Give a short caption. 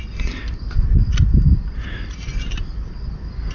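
Hands turning over a bare chainsaw crankcase half from a Farmertec G372XP kit, making light clicks, scrapes and small rattles.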